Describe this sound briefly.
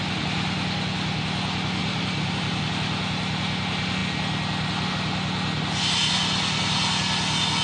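A steady engine or motor hum.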